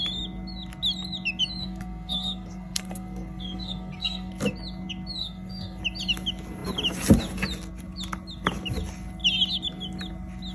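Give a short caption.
Baby chicks peeping non-stop, many short high cheeps overlapping one another.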